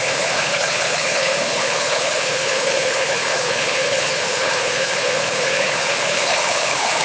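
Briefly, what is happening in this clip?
Steady hiss of water spraying from the shower head of a portable gas water heater into a metal basin, over a constant low hum.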